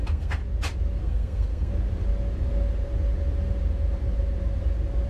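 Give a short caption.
Siemens BR 189 (ES64F4) electric locomotive heard in its cab while under way.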